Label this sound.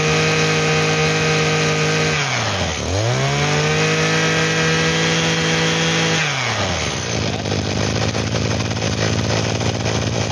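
brush cutter engine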